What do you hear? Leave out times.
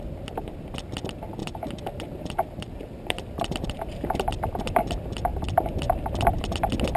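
Mountain bike rolling along a dirt forest trail.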